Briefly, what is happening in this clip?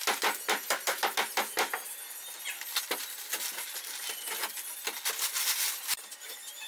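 Wall demolition sounds.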